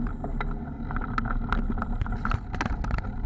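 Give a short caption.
Steady wind and riding noise picked up by a camera on a mountain bike rolling along a dirt track.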